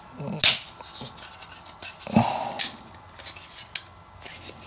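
Sharp clicks and snaps of a wooden beehive frame top bar being worked by hand to break off its serrated strip, with light handling noise between them. The loudest snap comes just over half a second in, with two lighter ones later.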